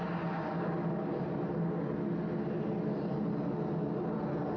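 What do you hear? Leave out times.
Pilatus PC-12's single Pratt & Whitney PT6A turboprop taxiing at low power close by.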